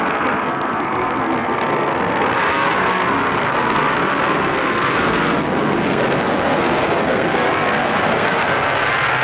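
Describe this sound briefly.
Lockheed Martin F-35B's Pratt & Whitney F135 engine and shaft-driven lift fan running loud in short-takeoff-vertical-landing mode as the jet hovers and lets down to the runway, a heavy jet rumble with harsh crackling that comes and goes several times.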